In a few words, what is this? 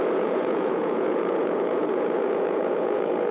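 motorcycle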